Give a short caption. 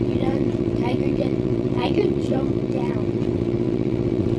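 A boat's engine running steadily, a constant loud drone.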